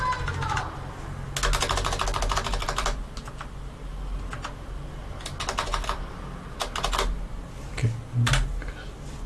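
Computer keyboard keys tapped faintly: a quick run of keystrokes about one and a half seconds in, then a few scattered single taps as a command line is edited.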